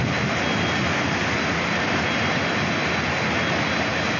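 Steady rushing noise of floodwater and heavy rain, with no breaks or separate impacts.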